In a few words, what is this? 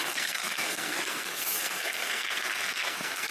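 footsteps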